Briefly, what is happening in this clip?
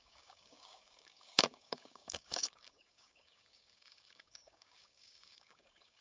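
Short, sharp splashes in shallow floodwater.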